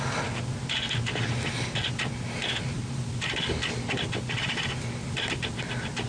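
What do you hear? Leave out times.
Close scratching and rustling of a hand playing with and rubbing a kitten, in quick clusters of clicks, over a steady low hum.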